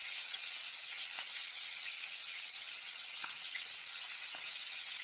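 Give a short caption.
Yogurt-marinated chicken drumsticks sizzling hard in hot oil in a frying pan, a dense, even hiss.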